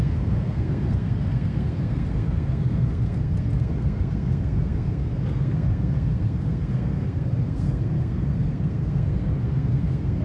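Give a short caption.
Boeing 747-8 cabin noise on final approach with the flaps extended: a steady low rumble of engines and airflow.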